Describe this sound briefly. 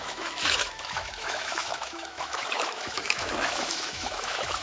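Splashing and sloshing of floodwater as people wade through it dragging a fishing net.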